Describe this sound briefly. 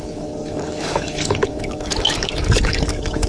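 Water sloshing and dripping in a landing net as a hand works among the cuttlefish held in it.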